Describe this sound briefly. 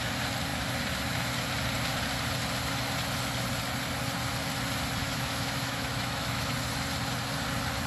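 Case IH 2388 combine running steadily at working speed.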